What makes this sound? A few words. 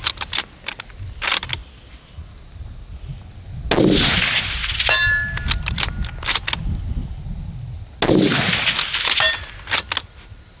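rifle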